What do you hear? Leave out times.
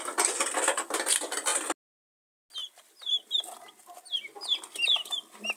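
Young chicks peeping, many short high calls in quick succession, each dropping in pitch, over softer, lower hen clucking.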